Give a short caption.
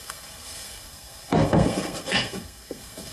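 Knocks and taps as a torpedo level is shifted and set against a metal floating-shelf bracket on the wall.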